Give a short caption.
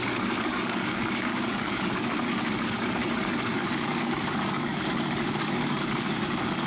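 Electric food processor motor running steadily with a constant hum, blending frozen yogurt mixture smooth as it turns creamy.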